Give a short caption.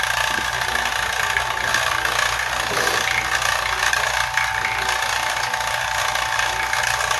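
Small electric rotary-vane vacuum pump running steadily, a continuous mechanical drone with a steady whine on top, pumping the air out of a glass bottle.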